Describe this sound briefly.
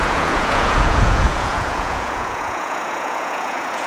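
Flatbed truck driving past on the street.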